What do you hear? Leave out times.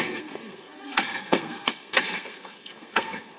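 Axes chopping into the base of a tree trunk: about ten sharp blows of steel on wood at uneven spacing, two choppers working the same notch in turn.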